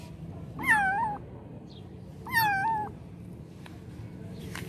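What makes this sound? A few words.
kitten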